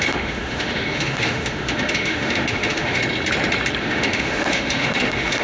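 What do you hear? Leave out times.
Bicycle freewheel hub clicking as the bike coasts, over a steady rolling noise of tyres on asphalt.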